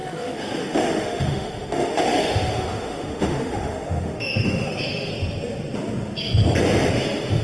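Squash rally on a wooden-floored court, echoing: the ball hit by rackets and smacking off the walls, a sharp thud every second or so, with high squeaks of court shoes on the floor.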